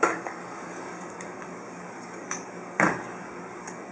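A few light clicks and knocks of metal pliers being handled and set down on a workbench, the loudest about three seconds in.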